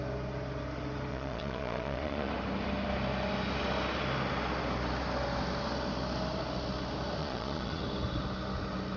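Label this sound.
skid-steer loader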